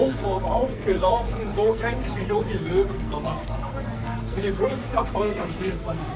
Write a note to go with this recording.
Berlin Kladow, weekend tourist's place preferably approached by the public transport ferry boat from Wannsee station, walk over Christmas market, singers, voices, market ambience, (Sony PCM D50, OKM2)